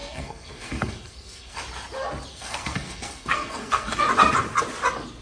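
Chickens clucking, in short scattered calls that get busier past the middle.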